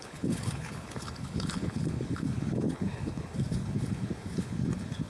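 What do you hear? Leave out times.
Irregular soft thumps, scuffs and rustling from a small fish being handled and unhooked on packed snow, with a few sharp clicks.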